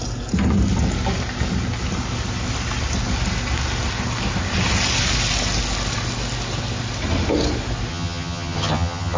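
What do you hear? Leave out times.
Paratha frying in oil on a hot flat iron griddle (tawa).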